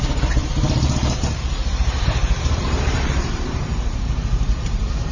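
Steady low rumble of motor vehicle noise.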